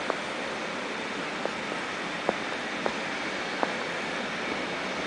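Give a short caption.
Electric multiple-unit passenger train running slowly alongside the platform, its rumble growing steadily louder.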